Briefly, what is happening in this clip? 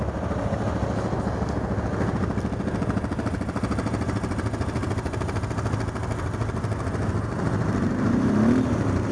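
Quad bike (ATV) engine running steadily.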